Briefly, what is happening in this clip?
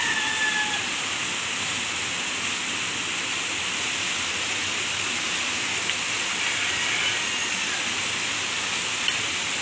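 Brown floodwater from a river swollen by heavy rain rushes steadily over a low concrete weir.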